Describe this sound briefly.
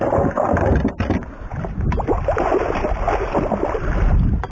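A hooked traíra thrashing at the surface beside a kayak.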